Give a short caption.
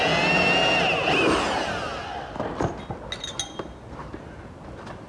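A cordless drill with a spot-weld cutter whines as it bites into the Range Rover Evoque's steel inner wing, its pitch rising and falling, drilling out factory spot welds.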